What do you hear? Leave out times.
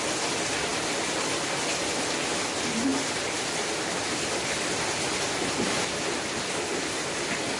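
Steady rain falling, heard as an even, unbroken hiss through a phone's microphones.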